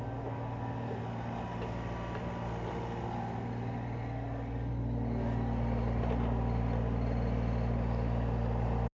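Kubota U25 mini excavator's diesel engine running steadily as the machine digs, picking up and running louder about five seconds in. The sound cuts off abruptly about a second before the end.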